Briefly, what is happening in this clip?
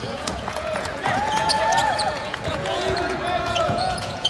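Live courtside sound of a basketball game: the ball bouncing on a hardwood court and sneakers squeaking as players cut and stop, with voices in the background.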